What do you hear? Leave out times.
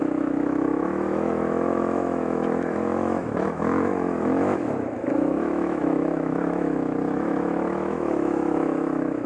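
Dirt bike engine running under a rider's throttle, its pitch rising and falling as it climbs a rough forest trail, with a few sharp clicks and clatter from the bike over the ground.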